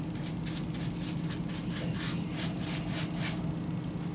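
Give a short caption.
A paintbrush stroking polyurethane onto bare wood.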